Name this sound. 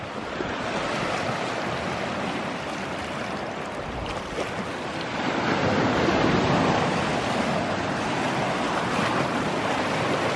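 waves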